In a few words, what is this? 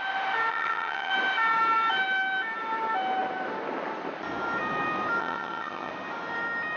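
siren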